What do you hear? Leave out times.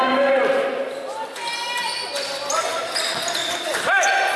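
Basketball game sounds in a gym: a ball dribbling and players' and onlookers' voices.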